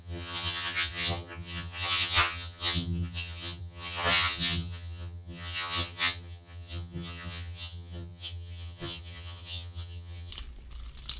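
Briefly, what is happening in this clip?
Hands squeezing and kneading clear slime with lipstick and eyeshadow mixed in: an irregular run of sticky clicks, pops and crackles as the slime is pressed, folded and pulled apart.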